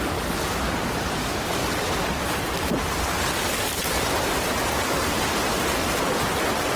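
Steady wash of sea surf, with one short knock about two and a half seconds in.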